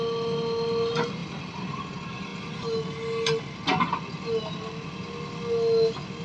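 JCB 3DX backhoe loader's diesel engine running under work, with a steady whine that cuts in and out as the arm moves. A few sharp clanks come in the middle, the loudest about three and a half seconds in.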